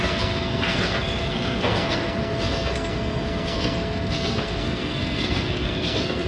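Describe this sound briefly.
Small wet-wipe packing machine running.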